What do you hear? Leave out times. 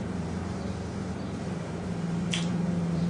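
Room tone: a steady low hum.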